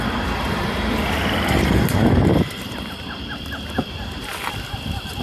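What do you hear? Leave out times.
Wind buffeting the microphone outdoors.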